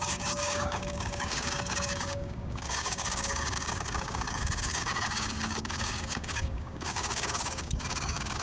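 Small detail brush scrubbing a car's grille emblem wet with cleaner, in quick back-and-forth strokes, pausing briefly twice.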